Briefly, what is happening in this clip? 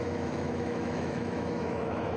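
Wheeled armoured personnel carrier driving over dirt.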